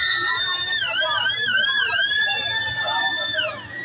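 A long, high-pitched scream held for about four seconds, sliding up at the start, wavering in the middle and breaking off at the end.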